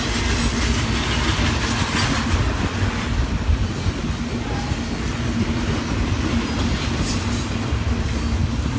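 Double-stack intermodal freight train rolling steadily past, its wheels rumbling and clacking over the track.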